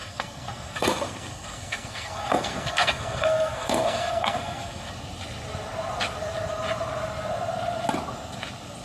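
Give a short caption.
Tennis rally on a clay court.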